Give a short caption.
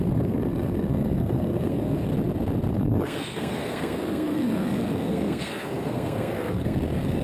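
Loud freefall wind rushing over a skydiver's helmet-mounted camera microphone.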